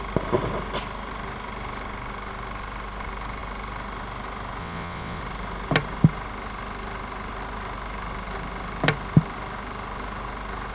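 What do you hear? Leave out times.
A steady low hum with a faint hiss, like an idling engine, broken by a few pairs of short dull thumps.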